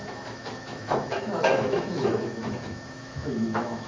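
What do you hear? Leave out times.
Irregular knocks and clatter of kitchen utensils and containers being handled, with faint voices in between.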